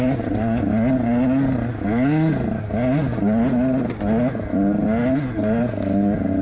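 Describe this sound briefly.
Enduro motorcycle engine revving hard under load on a rocky uphill track.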